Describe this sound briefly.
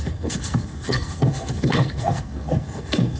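Irregular knocks, clunks and rubbing from a metal camber plate being worked by hand into position against the strut top and strut tower in a car's wheel well.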